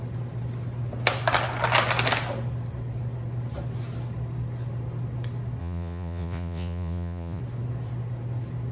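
A deck of tarot cards shuffled by hand: a quick burst of card flutter a second in, then a few single soft card taps. A steady low hum runs underneath.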